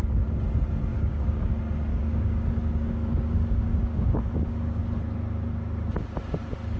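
Ford King Ranch pickup truck heard from inside the cab while driving on a snow-covered road: a steady low engine and road hum, with two short knocks, one about four seconds in and one about six seconds in.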